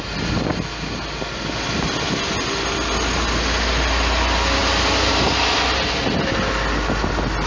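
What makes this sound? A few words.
diesel train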